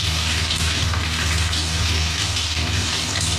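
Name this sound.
deep frying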